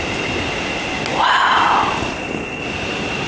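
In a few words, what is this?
macaw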